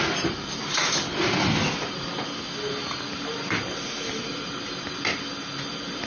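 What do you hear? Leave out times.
Kitchen utensils being handled while salt is added to a cooking pot: a few short sharp clicks and knocks.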